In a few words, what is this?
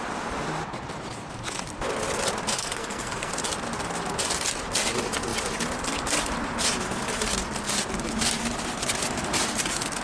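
griddle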